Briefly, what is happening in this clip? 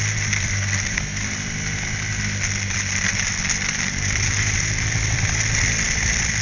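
Aprilia sportbike engine pulling under way, its pitch rising and falling several times as the rider accelerates and backs off, under a steady rush of wind hiss on the onboard microphone.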